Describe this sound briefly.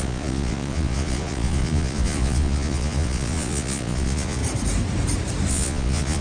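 Graphite pencil scratching on sketchbook paper in many quick, light strokes with short pauses, faint and close.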